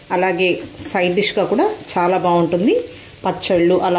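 A woman speaking over the low sizzle of shredded cabbage and moong dal frying in a pan, stirred with a spatula. Her voice is the loudest sound, and the sizzle is heard in the gaps between phrases.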